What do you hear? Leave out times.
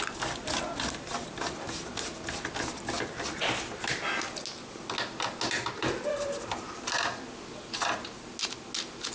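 Irregular metallic clicks and rattles of a screwdriver and parts knocking against a steel PC case as it is reassembled.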